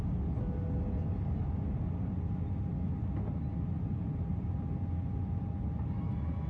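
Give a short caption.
Airbus A319 cabin noise during the descent to landing: a steady rumble of engines and rushing air, with a steady whine running through it.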